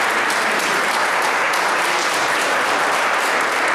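A small crowd applauding, many hands clapping steadily.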